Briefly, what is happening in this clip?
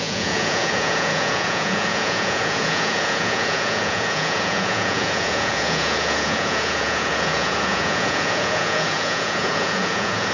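Steady, loud rushing noise with a thin, high, steady whine running through it.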